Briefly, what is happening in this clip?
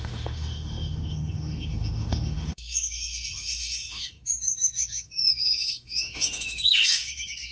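Gouldian finches giving scattered thin, high-pitched chirps and short twitters.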